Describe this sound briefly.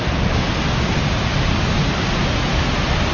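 A waterfall's steady rushing roar of falling water, loud.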